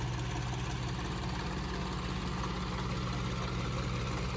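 Sonalika DI-35 tractor's diesel engine running steadily at low speed with an even chugging pulse, getting a little louder near the end.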